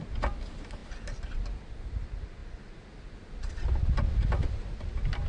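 Scattered sharp clicks and knocks from a plastic fuel funnel and tank cap being handled at a push lawn mower with its engine off, with low dull rumbling from handling about three and a half seconds in.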